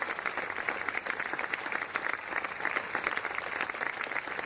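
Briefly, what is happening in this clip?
A crowd applauding: many hands clapping together at a steady, dense pace throughout.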